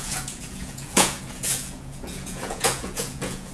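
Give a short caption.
Trading-card packs and their cardboard box being handled and opened by hand: irregular crinkling and rustling of the foil wrappers and cardboard, with small sharp clicks and taps as packs are set down on the glass counter.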